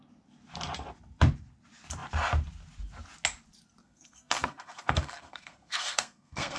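Steel gears and washers of a 125 cc pit bike gearbox clinking as they are slid off a gearbox shaft by hand and set down on a work mat: a string of separate sharp metallic clicks and short rattles.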